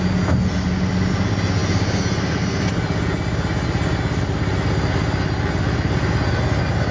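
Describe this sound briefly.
Case backhoe loader's diesel engine running steadily while its arm holds a slung steel weighbridge plate.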